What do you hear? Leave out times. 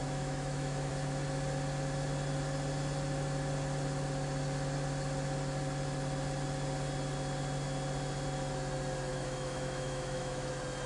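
Steyr tractor's diesel engine running steadily under a towing load, heard from the cab.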